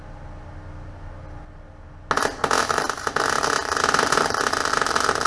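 MIG welding arc on steel, crackling and spitting unevenly for about three seconds from about two seconds in, then cutting off, with a steady low hum before it. The welder is at 24 volts with the wire speed turned down to about 100, and the uneven arc is the sign of not enough wire speed for that voltage.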